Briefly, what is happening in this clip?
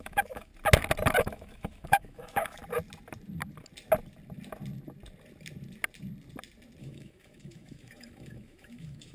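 Water rushing and gurgling against an underwater camera housing as a spearfisher swims over the seabed, with scattered clicks and knocks.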